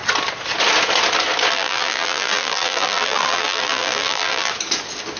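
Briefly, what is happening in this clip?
Paper wrapping rustling and crinkling as hands sort through paper-wrapped sheets of glass.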